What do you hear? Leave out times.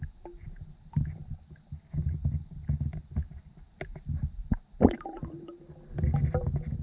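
Underwater sound in a swimming pool: a low, uneven rumble of water moving around the submerged camera, broken by many small clicks and a few louder knocks and bubble sounds. A faint, steady high whine runs beneath it and cuts out now and then.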